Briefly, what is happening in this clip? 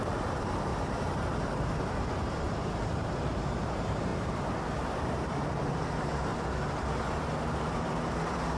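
Heavy rain falling in a city, a steady hiss, with traffic on the wet road.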